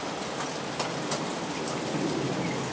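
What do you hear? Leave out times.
Steady rain falling on a plastic tarpaulin and grass, drops splashing into water pooled on the tarp.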